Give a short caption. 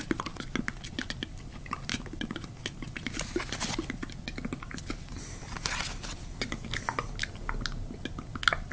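Close-miked ASMR mouth sounds: inaudible whispering with a dense, continuous run of small mouth clicks and crackles.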